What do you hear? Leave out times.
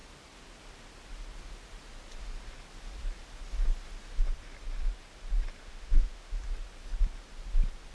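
Deep thuds of footsteps and handling on the filmer's camera.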